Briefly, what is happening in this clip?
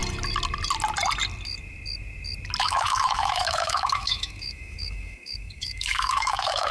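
Liquor poured faintly from a bottle into glasses, three pours with short pauses between them as one glass after another is filled.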